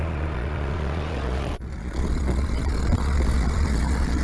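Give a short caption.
Massey Ferguson 390 tractor engine running steadily with a low hum.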